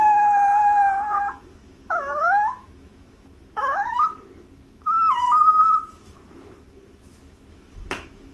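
Small dog whining in four high cries: a long, steady one of about two seconds, then three shorter ones that slide down and up in pitch. It is asking for a plush toy placed out of its reach. A single sharp click near the end.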